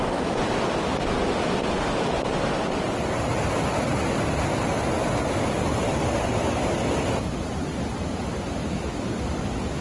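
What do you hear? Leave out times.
Mountain river rushing over rocks: a steady hiss of water that steps louder and quieter at several cuts.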